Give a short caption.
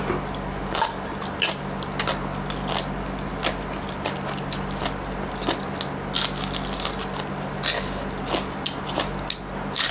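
Close-miked eating sounds: a person bites and chews shredded green papaya salad and raw lotus stem, making a run of sharp, wet crunches.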